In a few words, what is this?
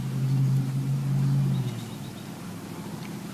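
motor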